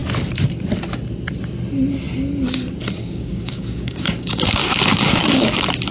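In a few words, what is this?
slime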